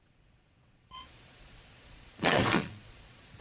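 Silence at first, then two short thumps about a second and a half apart, the second near the end.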